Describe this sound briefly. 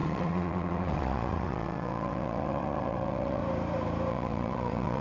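Coot ATV's engine running steadily while driving slowly along a rough woodland trail.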